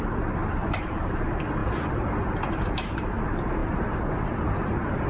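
Steady low rumbling background noise, with a few faint clicks about a half and two and a half seconds in.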